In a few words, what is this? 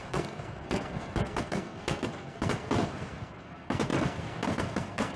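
fireworks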